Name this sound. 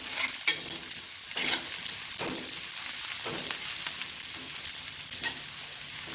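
frying pan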